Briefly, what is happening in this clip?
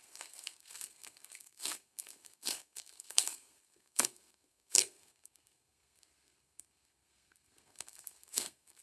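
Hands kneading, poking and stretching glossy slime: irregular sharp pops and crackles of trapped air bubbles bursting.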